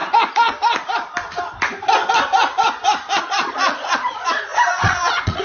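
Loud, continuous laughter: a rapid run of short ha-ha pulses, several a second, that cuts off suddenly near the end.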